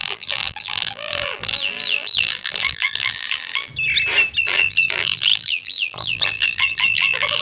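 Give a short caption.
Javan mynas (jalak kebo) chattering, squawking and whistling over one another without pause, with many sharp clicking notes: a noisy flock-style myna lure call used to draw wild mynas in.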